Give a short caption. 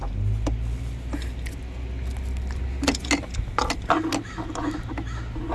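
Light clicks, knocks and rattles of hands working around a Chevrolet S10's engine bay, over a steady low rumble.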